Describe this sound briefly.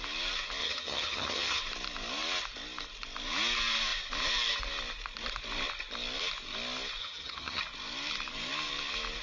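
Off-road dirt bike engine revving up and falling back over and over under hard riding.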